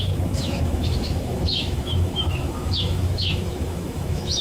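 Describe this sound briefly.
Small birds chirping.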